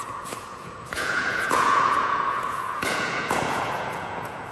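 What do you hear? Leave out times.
A long pickleball rally.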